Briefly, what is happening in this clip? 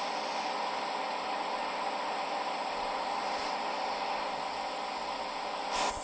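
Front-loading washing machine running with a steady whirring hum.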